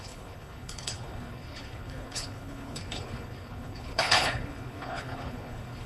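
Light clicks and clinks of a screwdriver against the plastic and sheet-metal frame of a partly disassembled HP LaserJet Pro M26 printer, with a louder half-second clatter about four seconds in.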